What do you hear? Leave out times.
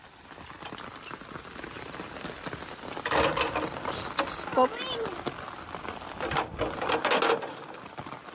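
Steady rain falling on pavement.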